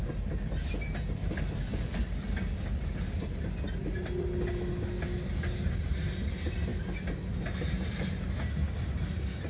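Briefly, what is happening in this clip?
Railroad cars rolling past close by.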